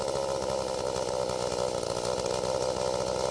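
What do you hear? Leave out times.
Husqvarna 266 two-stroke chainsaw with a ported intake and a modified muffler, starting on its first run after the porting.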